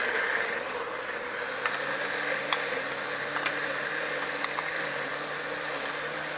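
Electric countertop blender running steadily, beating a liquid pudding batter of milk, eggs, condensed milk and whole unpeeled banana.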